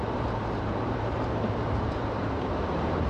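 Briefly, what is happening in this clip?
Inside a small four-wheel-drive car driving through about an inch and a half of slush: a steady low engine hum under a constant wash of tyre and road noise.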